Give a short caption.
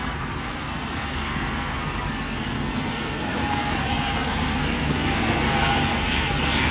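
Airbus A220-300 airliner on final approach passing low.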